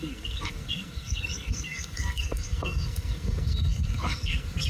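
Several birds chirping and twittering in quick, rising and falling notes over a steady low rumble, with a few faint clicks.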